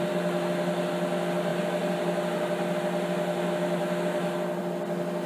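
Steady electrical hum with a few fixed tones over a faint hiss; no other distinct sound stands out.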